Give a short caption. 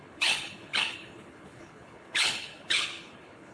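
Indian ringneck parakeet giving seven short, sharp squawks, two of them in quick pairs.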